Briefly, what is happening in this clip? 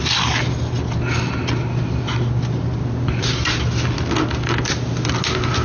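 Handling noise of foam and plastic model parts: light rubbing, scraping and clicks as a spar is pushed into a foam RC plane's tail and a stabilizer half is slid onto it and pressed home.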